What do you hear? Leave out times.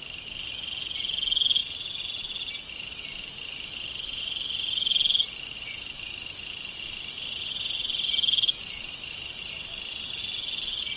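Night-time woodland sounds.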